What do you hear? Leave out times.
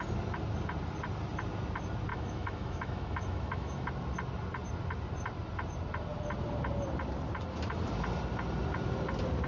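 Semi-truck cab noise while cruising on a highway: a steady running rumble of engine and road.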